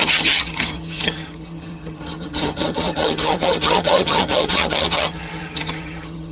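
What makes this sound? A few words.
file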